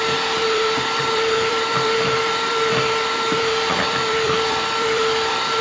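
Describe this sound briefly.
Electric hand mixer running steadily, its beaters whipping heavy whipping cream in a plastic bowl as the cream thickens: a steady motor whine over a hiss.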